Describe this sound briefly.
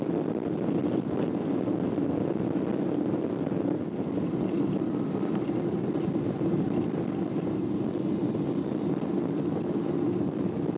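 Boeing 777-200ER's Rolls-Royce Trent engines at takeoff thrust, heard from inside the cabin by the wing: a loud, steady drone with rushing air.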